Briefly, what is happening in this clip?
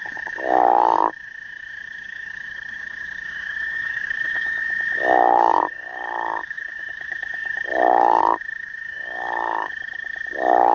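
Crawfish frogs calling.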